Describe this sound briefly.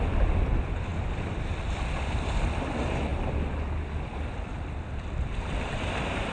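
Wind buffeting the microphone in uneven gusts over choppy open water, with a steady wash of waves.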